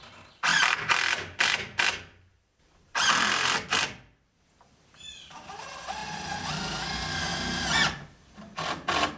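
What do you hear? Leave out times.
Wooden roof truss being worked into place by hand on the wall plates: an irregular run of knocks and thumps of lumber on lumber.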